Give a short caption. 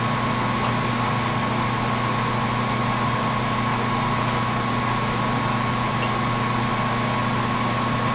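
Steady hiss of a glassworking torch flame over a constant hum.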